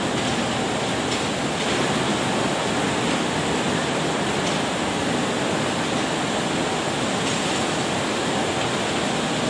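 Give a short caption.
Steady rushing noise of tea-processing machinery running.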